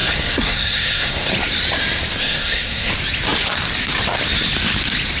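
A steady, high insect chorus of summer forest insects, with a fine rapid pulsing in it. A few scattered crunching footsteps and small clicks on dry leaf litter and dirt stand out above it, the loudest a little past halfway.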